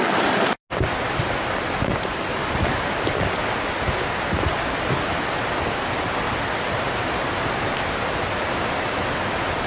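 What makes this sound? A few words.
stream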